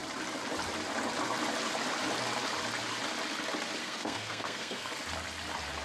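Big whole shrimp deep-frying in hot oil in a wok: a loud, steady crackling sizzle, with a few sharp clicks and pops as the slotted spatula turns them.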